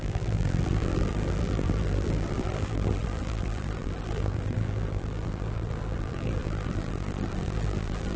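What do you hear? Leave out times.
Riding a motorcycle through city traffic: a low engine and road rumble that swells and eases, with wind buffeting the microphone and other vehicles around.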